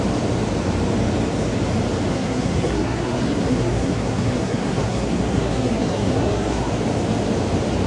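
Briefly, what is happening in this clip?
Steady, even hiss with a low hum underneath: unchanging indoor room noise with nothing else happening.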